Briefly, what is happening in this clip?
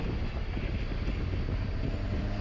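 Honda Gold Wing GL1800's flat-six engine running under way.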